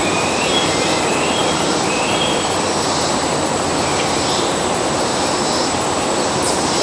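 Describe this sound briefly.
Steady outdoor background noise with faint, short high bird chirps now and then.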